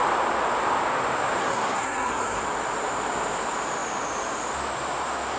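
Steady hiss of static from a Baofeng UV-3R handheld radio's speaker while nothing is heard on the ISS downlink, with a thin steady high whine above it that dips briefly about four seconds in.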